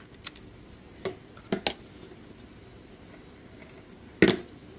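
Light clicks and knocks of plastic containers and a stirring stick handled on a stone countertop: a few small taps in the first two seconds, then one louder knock about four and a half seconds in.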